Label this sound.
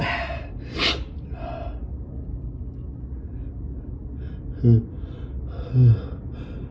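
sneeze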